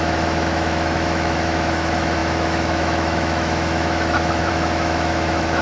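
Light touring aircraft's piston engine and propeller running steadily in cruise flight, an even drone heard from inside the cabin.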